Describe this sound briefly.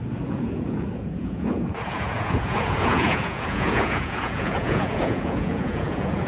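Loud jet noise of Blue Angels F/A-18 Super Hornets flying past, a continuous rushing sound.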